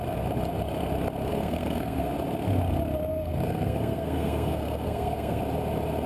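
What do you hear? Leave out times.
A Can-Am 650 XMR ATV's V-twin engine runs without a break on a rough trail.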